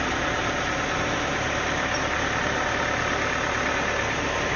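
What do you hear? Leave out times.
Band sawmill running with a continuous, steady mechanical noise.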